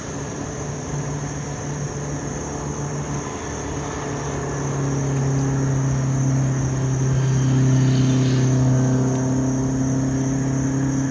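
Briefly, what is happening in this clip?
A ski boat's engine running with a low, steady drone as it tows a water-skier at speed.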